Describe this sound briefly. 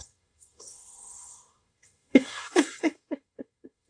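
A man snoring in his sleep.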